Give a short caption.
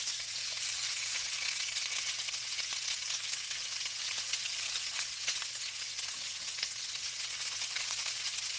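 Mild Italian sausages searing in hot oil in a large skillet over medium-high heat, a steady sizzle with small crackles as they are browned on all sides.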